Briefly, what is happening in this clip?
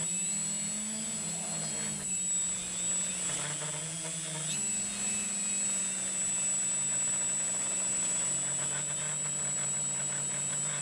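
Multirotor drone's electric motors and propellers buzzing as it lifts off and climbs.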